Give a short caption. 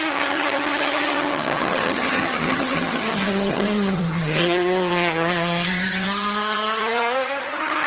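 Hillclimb racing cars' engines at high revs, passing close.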